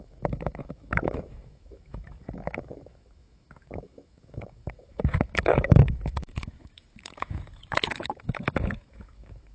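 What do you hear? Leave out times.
Water sloshing and gurgling heard through a camera's microphone held underwater, muffled, with many irregular knocks and swishes as the water moves against the camera.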